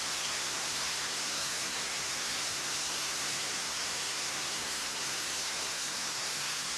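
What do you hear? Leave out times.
Thousands of bottle rockets firing at once from a two-storey beehive rocket tower, merging into one unbroken, dense hiss and crackle with no gaps.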